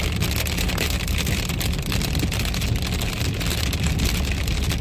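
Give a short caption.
Car driving on a wet road, heard from inside the cabin: a steady low engine and road rumble with the hiss of tyres on wet pavement and rain on the car.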